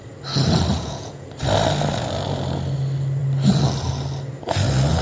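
Snoring: four drawn-out snores one after another, the third a long one of about three seconds with a steady low drone.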